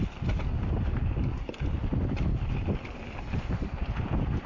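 Wind buffeting the microphone of a mountain bike riding fast down a dry, leaf-covered dirt trail, with the tires rolling over dirt and leaves. Scattered clicks and knocks from the bike run through it.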